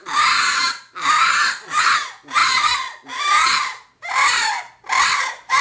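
Double-reed coon squaller call blown in a steady run of short, squalling cries, a little more than one a second, imitating a raccoon. The caller's cupped hand over the end of the call shapes each cry.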